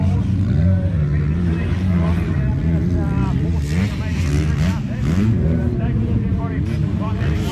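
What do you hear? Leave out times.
Motocross bike engines revving and rising and falling in pitch as riders race round a dirt track.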